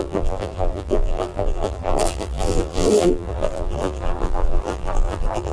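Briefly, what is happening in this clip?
Close-miked eating of pad thai: wet chewing of rice noodles and their toppings, with crunchy bites and many small mouth clicks.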